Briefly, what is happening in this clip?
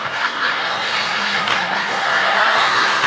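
Rally cars driven flat out, engines revving up through gear after gear as they pass, with tyre squeal and sliding through the corners.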